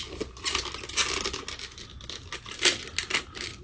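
Packaging rustling and crinkling as it is handled, in irregular short bursts, the loudest at the start and about two and a half seconds in.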